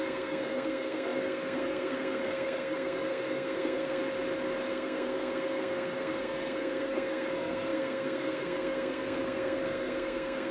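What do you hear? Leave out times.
Steady whir of a running machine fan, even throughout, with a constant mid-pitched hum over it.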